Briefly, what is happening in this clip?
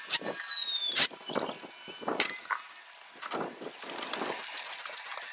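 Fast-forwarded sound of roofing work, pitched up into high squeaks and chirps with scattered sharp clicks and knocks, and almost nothing in the low range.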